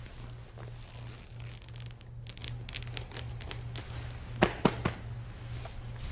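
Cotton gi jackets rustling and feet shuffling on a mat as two people grapple. Three sharp knocks come in quick succession a little past the middle, over a steady low hum.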